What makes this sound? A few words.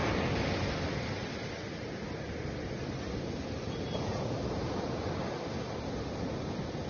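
ocean waves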